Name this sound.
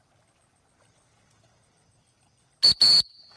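whistle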